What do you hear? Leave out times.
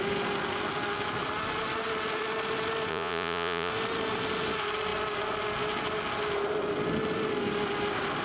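Hexacopter's electric motors and propellers whining steadily, heard from the camera mounted on the craft.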